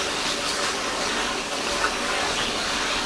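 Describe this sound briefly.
Steady hum and hiss of hospital room equipment, with a couple of faint ticks.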